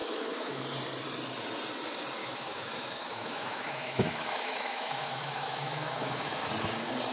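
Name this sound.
hiss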